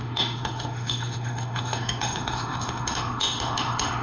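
Metal spoon stirring a thick mustard-and-flour paste in a small glass bowl, with irregular clinks and scrapes of the spoon against the glass.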